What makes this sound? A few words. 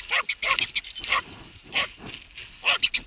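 dog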